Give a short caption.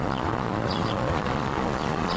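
Steady hum of motor traffic with a low engine drone underneath, and small birds chirping in short calls throughout.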